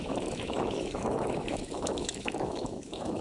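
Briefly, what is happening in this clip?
Wind buffeting the microphone while riding a bicycle along a sandy forest track, a loud gusty rush with the tyres rumbling over the ground.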